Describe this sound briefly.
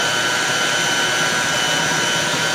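Electric hand mixer running at a steady speed with a steady motor whine, its beaters whipping cream, condensed milk and cocoa into a chocolate mixture in a glass bowl.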